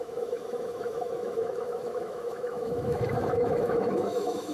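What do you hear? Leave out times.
Scuba diver breathing through a regulator underwater over a steady hum: a hiss on each inhale and a low gurgling rush of exhaled bubbles.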